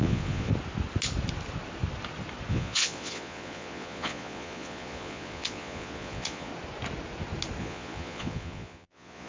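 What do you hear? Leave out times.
Dry wooden sticks knocking against each other and the stones as they are laid one at a time over a stone hearth. There are a few sharp clacks.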